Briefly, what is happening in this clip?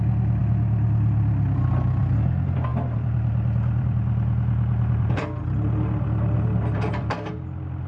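Case 580 Super K backhoe's Case 4-390 four-cylinder diesel engine running steadily at idle.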